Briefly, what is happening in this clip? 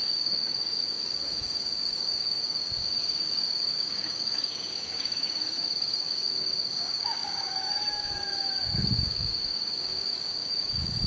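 Insects, such as crickets or cicadas, keeping up a steady high-pitched drone.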